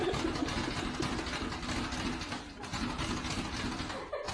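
Plastic cat flap rattling and clattering in rapid succession as a cat pushes and bats at it.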